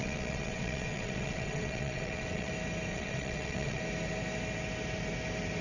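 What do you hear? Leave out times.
Helicopter turbine engine and rotor running steadily in flight, heard from aboard: a constant low hum with steady whining tones above it.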